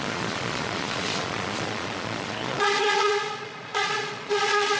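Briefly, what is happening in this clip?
Road traffic noise from a passing vehicle, building slowly.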